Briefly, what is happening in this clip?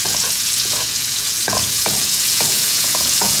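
Vegetables sizzling in a hot frying pan with a steady hiss while being stirred with a spatula.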